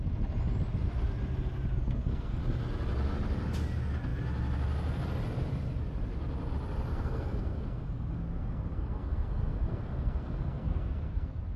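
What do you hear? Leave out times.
Diesel semi trucks passing through traffic: a steady low engine rumble.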